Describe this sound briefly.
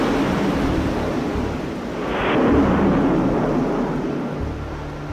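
A space shuttle solid rocket booster slamming into the ocean, heard through the camera mounted on it.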